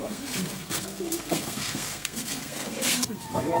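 Indistinct voices of several people crowded together in a stairwell, with a few sharp clicks and knocks.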